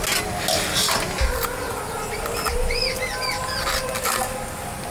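Small latha (spotted snakehead) fish being scraped and cut against a boti blade: a few sharp scrapes and clicks, with a short run of high chirps near the middle.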